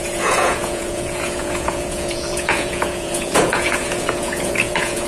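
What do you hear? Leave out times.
Metal spoon stirring thin flour batter in a plastic bowl: wet stirring with scattered clicks of the spoon against the bowl, over a steady hum.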